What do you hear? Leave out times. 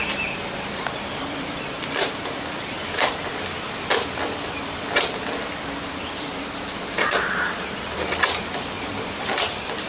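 Razor knife whittling a point on a small wooden pipe tamp tool.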